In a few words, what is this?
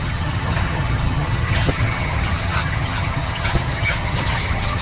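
birds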